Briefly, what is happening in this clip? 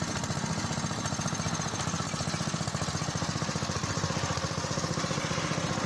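Small motor-driven sugarcane squeezing machine running steadily, its rollers crushing cane stalks fed through the press.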